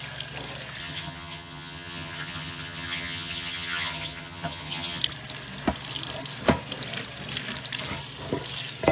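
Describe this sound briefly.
Cold tap water running steadily from the spout of a faucet-mounted water filter into a stainless steel sink.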